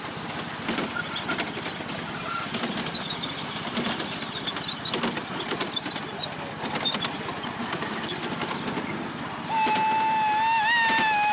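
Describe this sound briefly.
Miniature park railway train running along its track: a continuous rattle from the carriages with frequent sharp clicks.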